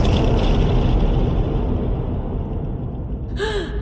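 A low rumble slowly dying away, the tail of a loud gunshot boom. Near the end comes a short, sharp gasp.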